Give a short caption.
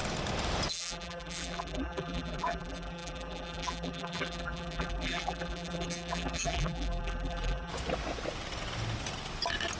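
Metal hand tools and brake parts clinking and tapping at irregular intervals during work on a car's rear wheel brake, over a steady low rumble.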